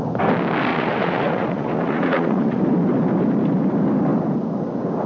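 Heat-seeking missile's rocket motor and its burst on the target: a loud, noisy roar that starts abruptly about half a second in, with a brief crack a little past two seconds.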